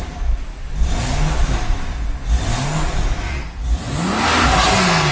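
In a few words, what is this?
car exhaust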